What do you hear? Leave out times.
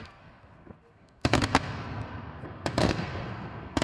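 Daytime fireworks shells bursting overhead with sharp bangs.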